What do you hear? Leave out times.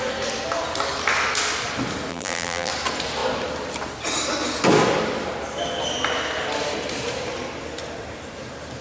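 Basketball arena ambience during a timeout: indistinct voices echoing around a large hall, with scattered short knocks and squeaks.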